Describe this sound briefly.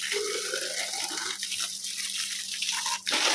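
Steady stream of water from a garden hose pouring and splashing onto the leaves and soil of potted vegetable plants, with a few louder splashes.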